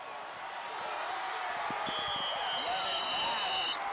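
Stadium crowd cheering and shouting, growing louder as a touchdown run finishes. A long, shrill whistle sounds from about halfway in and holds to the end.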